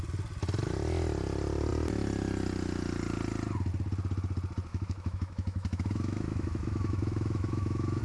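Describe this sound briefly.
Enduro dirt bike engine revving up and down under load as the bike works through a deep rut.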